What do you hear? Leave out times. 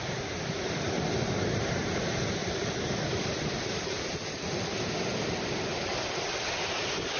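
Heavy storm surf breaking and washing up a beach, a continuous loud rush that swells and eases as the waves come in, with strong wind buffeting the microphone.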